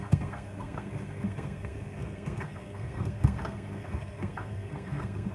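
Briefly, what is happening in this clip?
AEG Öko-Lavamat 6955 Sensorlogic front-loader tumbling a load of whites in the main wash: the drum motor starts, runs with a steady hum while water sloshes and the wet laundry flops inside the drum.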